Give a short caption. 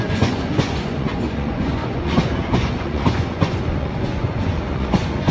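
Freight train of grey tank wagons rolling past, its wheels clicking over the rail joints in a steady clickety-clack, the clicks coming in quick little clusters over and over.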